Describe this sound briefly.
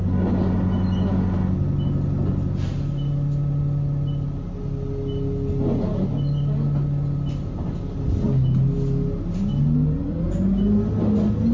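City bus engine idling steadily while the bus stands, heard from inside the passenger cabin.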